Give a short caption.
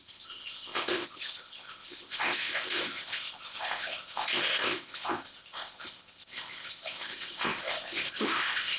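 Tap water running into an emptied glass jar of Alfredo sauce, fairly faint, with a few scattered knocks.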